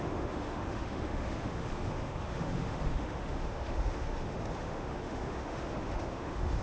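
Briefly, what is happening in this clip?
Steady rush of tailwater river current flowing past, the river running high from raised water.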